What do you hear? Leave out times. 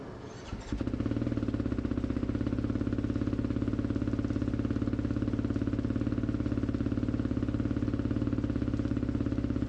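Snow bike engine idling steadily.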